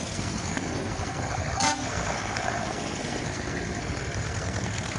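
Vintage tractor engines, an Ursus C-328 among them, running steadily as the tractors drive past one after another. A short horn toot sounds about one and a half seconds in.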